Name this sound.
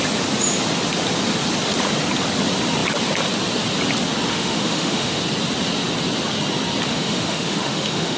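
water and birds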